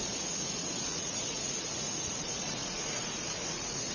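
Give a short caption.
Airbrush spraying paint with a steady hiss of compressed air.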